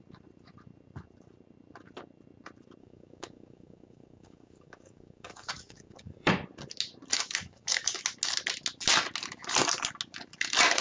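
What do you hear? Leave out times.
Hockey card pack wrapper crinkling and tearing as it is opened by hand.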